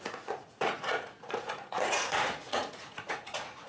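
A small cardboard box being opened and its contents handled: irregular clicks, taps and rustles of cardboard and packaging, busiest about halfway through.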